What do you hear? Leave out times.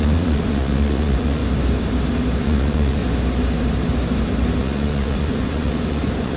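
Inside the cabin of an Embraer 195 airliner on final approach: the steady rumble of its GE CF34-10E turbofan engines and rushing air, with a steady low hum underneath.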